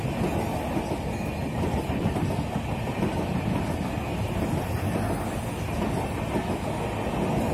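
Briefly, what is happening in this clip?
Passenger coaches of an express train running past at speed: a loud, steady rush of wheel and rail noise.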